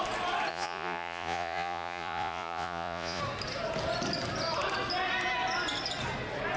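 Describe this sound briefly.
Basketball bouncing on a hardwood gym floor, heard over the steady chatter of spectators in the gym.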